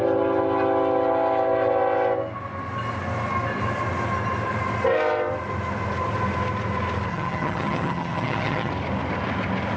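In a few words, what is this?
freight train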